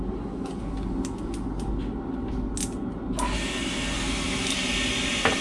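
Steady low machinery hum with a few faint clicks of small metal parts being handled; about halfway through, a steady hiss joins in.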